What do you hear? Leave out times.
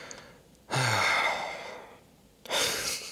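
A man's heavy sigh: a soft breath in.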